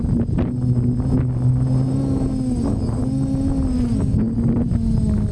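Drone's electric motors and propellers humming steadily in flight, the pitch wavering and dipping briefly around the middle.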